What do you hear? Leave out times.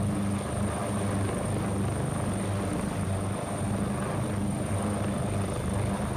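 Rescue helicopter approaching and hovering close by.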